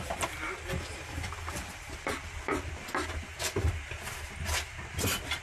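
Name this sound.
knocks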